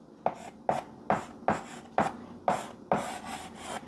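Chalk on a blackboard, writing a number and drawing a box around it: a run of sharp taps and short strokes, about two a second, ending in one longer scraping stroke.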